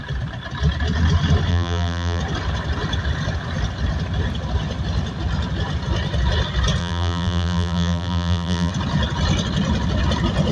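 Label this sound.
airplane engine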